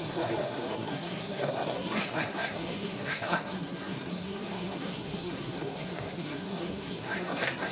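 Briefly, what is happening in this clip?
Newborn Ragdoll kittens nursing, with soft wet suckling and smacking sounds that come and go, over a steady low hum.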